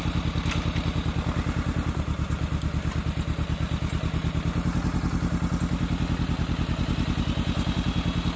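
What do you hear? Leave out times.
Honda CBR500R's parallel-twin engine running at low revs, a steady, even beat.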